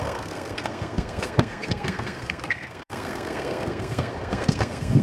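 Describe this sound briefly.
Dirt jump bike rolling across a skatepark deck on its back wheel, the tyre running steadily over the surface with occasional clicks.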